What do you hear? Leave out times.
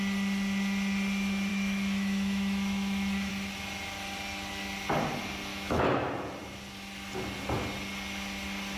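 Hydraulic power unit of a 60-ton cold press.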